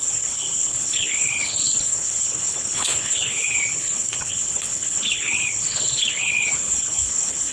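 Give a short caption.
Steady high-pitched drone of insects, over which a bird repeats a short call that falls in pitch, usually in pairs.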